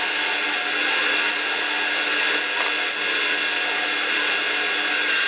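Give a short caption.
Small metal lathe running while a twist drill in the tailstock chuck drills into a spinning brass bar, boring out a steam-engine cylinder.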